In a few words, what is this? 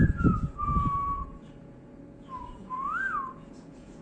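whistling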